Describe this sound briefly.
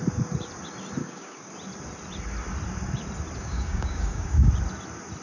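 Rural early-morning ambience.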